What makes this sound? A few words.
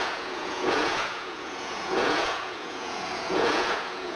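car engine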